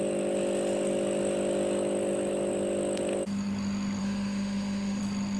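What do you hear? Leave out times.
Aquarium diaphragm air pumps running at their medium setting, one after another. First the two-outlet Aqua One Precision 9500 hums steadily.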